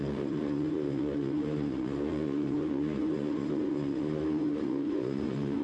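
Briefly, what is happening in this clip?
MWfly aircraft engine running steadily at around 4,400 rpm.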